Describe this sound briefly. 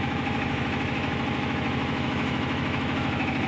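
Kubota diesel generator engine running steadily at constant speed.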